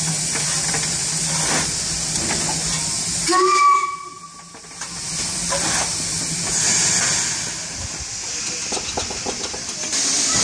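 Steam hissing steadily from a standing 1877 Avonside L-class steam locomotive, venting from low at the front near its cylinders, with a short whistle toot just under three and a half seconds in. Afterwards the hiss drops away for a moment, then builds again.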